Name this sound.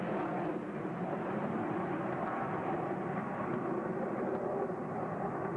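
jet bomber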